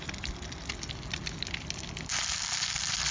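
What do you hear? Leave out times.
Eggs frying in green tomato rings in a cast-iron pot.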